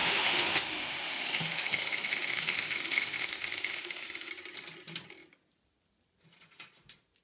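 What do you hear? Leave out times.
Small handheld rotary tool grinding on steel chainsaw chain: a loud, high grinding that cuts in abruptly.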